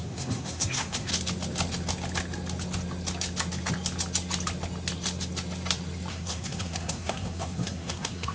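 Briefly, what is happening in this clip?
Tap water running into a stainless steel sink while hands rub and rinse a whole fish, giving a rapid, irregular patter of small splashes and wet slaps.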